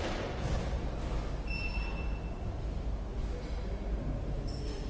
Maribor, Slovenia, Slomškov trg - Two persons staircase running
A short run down the staircase in the hall.